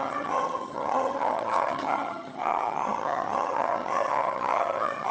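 Cockapoo puppy yapping over and over, about two high-pitched barks a second.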